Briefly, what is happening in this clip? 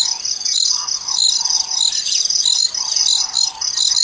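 Crickets chirping in a steady, evenly pulsed high chorus.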